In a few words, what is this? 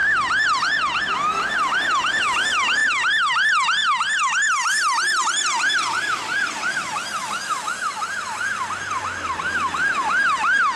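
fire engine siren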